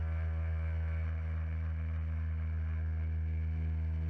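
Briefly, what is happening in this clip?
Electric pressure washer running, its motor and pump giving a steady low hum with a hiss of water spray from the lance as it washes a car's bodywork.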